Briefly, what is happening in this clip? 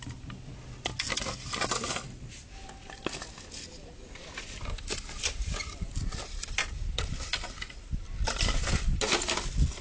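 Handling noise of plastic bottles and bamboo sticks being laid down on dry ground.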